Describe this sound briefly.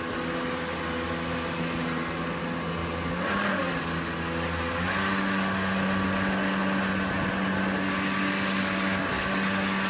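Outboard motor pushing a small aluminium boat, running steadily.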